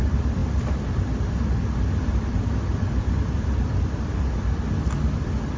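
Steady low rumble of background noise, with a couple of faint light ticks.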